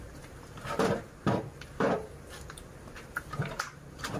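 Coconuts dropped one after another into a wheelbarrow, giving about five separate heavy knocks, the loudest three close together in the first half.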